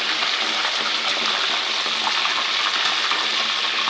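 Pieces of fish frying in hot ghee in a pan, a steady sizzle.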